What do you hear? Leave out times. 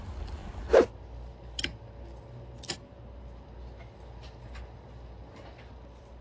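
Scattered sharp clicks and knocks over a faint steady hum.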